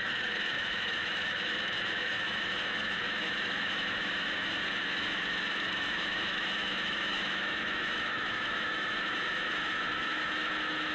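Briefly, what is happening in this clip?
Steady engine drone and wind rush from a vehicle travelling at an even cruising speed.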